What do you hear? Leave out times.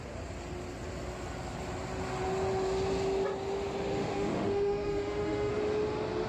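Intercity coaches passing on a rain-wet road.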